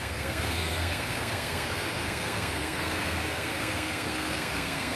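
Heavy rain pouring down on a street, a loud steady hiss, with a low motorbike engine hum beneath it.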